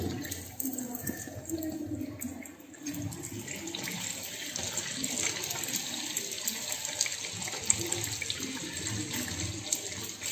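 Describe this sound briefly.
Dough sticks (yu char kueh) deep-frying in hot oil in a steel wok: a steady sizzle. Metal tongs clink and knock against the wok now and then as the sticks are turned.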